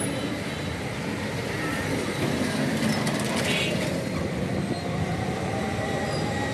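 Street traffic: the steady noise of electric auto-rickshaws, cycle rickshaws and a motorbike passing close by. A brief high-pitched sound comes about three seconds in.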